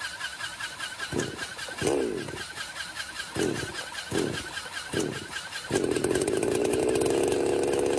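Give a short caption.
Gasoline chainsaw mounted in a sliding guide on a chainsaw lathe, cutting into a large wooden log. It revs in short throttle blips.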